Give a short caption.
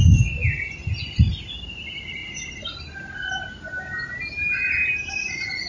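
Birds chirping and whistling short calls throughout.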